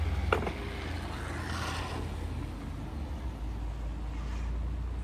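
A motor vehicle running with a steady low rumble, with a single sharp click about half a second in.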